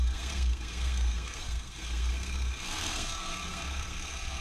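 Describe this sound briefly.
Quad bike (ATV) engine running under throttle while riding, the revs swelling and easing off a few times. Wind buffets the microphone.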